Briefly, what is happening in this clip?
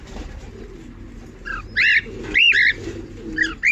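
Cockatiels calling.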